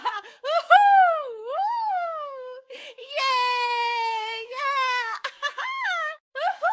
AS055237 yeah
voice of user AS055237
elate, encourage, exhilarate, female, hearten, human, incite, uplift, vocal, voice, woman, wordless, yeah